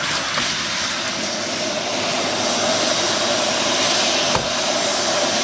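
Cobra helicopter flying, a steady rush of engine and rotor noise with a faint whine that rises slightly; the sound cuts off suddenly near the end.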